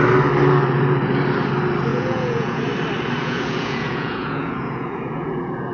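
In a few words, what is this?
truck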